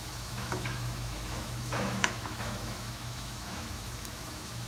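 Gulab jamun dough balls deep-frying in hot oil in a wok, a steady sizzle over a low hum, with a sharp click about two seconds in.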